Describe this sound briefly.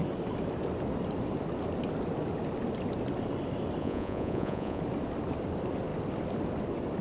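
Shallow river running over and around rocks: a steady rushing of water.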